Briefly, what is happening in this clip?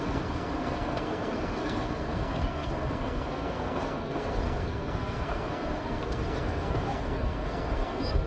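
Komatsu D65EX crawler bulldozer's diesel engine running steadily under load, with the clatter of its steel tracks as it pushes earth.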